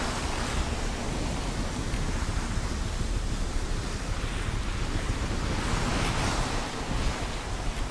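Seawater rushing and breaking along the hull of a sailboat under way in rough sea, with strong wind buffeting the microphone. The rush swells a few times.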